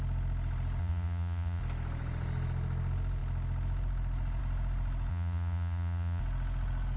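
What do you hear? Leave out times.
Takeuchi TB235-2 mini excavator's diesel engine running steadily under hydraulic load while the bucket and thumb work a small stump out of the ground.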